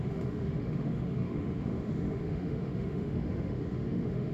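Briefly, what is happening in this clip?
Steady low background rumble of room ventilation, even and unchanging.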